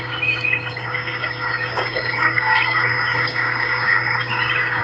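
Nature ambience soundtrack of many birds chirping at once in a dense, continuous chorus, with a faint steady hum underneath.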